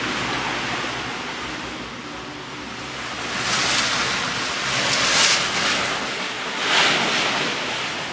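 Wind rushing over the microphone and sea water washing past a boat at sea, a steady rush that swells in several louder surges.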